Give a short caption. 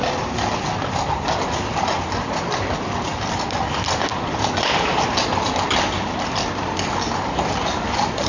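Hooves of a group of cavalry horses walking on cobblestones: a continuous, uneven clip-clop of many hooves.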